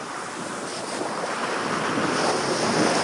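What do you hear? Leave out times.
Small sea waves breaking and washing up a sandy beach.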